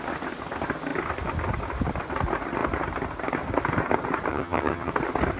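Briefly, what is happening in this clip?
Fireworks barrage: a dense, unbroken crackle of many small bursts over a low rumble.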